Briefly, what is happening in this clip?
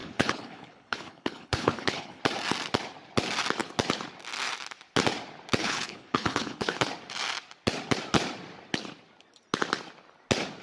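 Fireworks finale.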